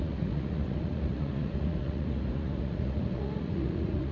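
Steady cabin noise of a jet airliner in flight: an even, low rushing din of engines and airflow, with a faint steady hum.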